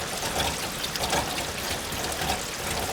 Soundscapes > Nature
Rain & Water Going Through a Roof Duct
The Sound of Rainwater going through a Roof Duct with Heavy Rain in the Background. Recorded with a ZOOM H6 and a Sennheiser MKE 600 Shotgun Microphone. Go Create!!!
Storm, Rain, Nature, Enviroment, Water